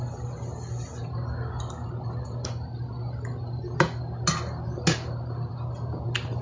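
Mouth sounds of someone chewing a mouthful of food: several sharp wet clicks and lip smacks around the middle. A steady low hum runs underneath.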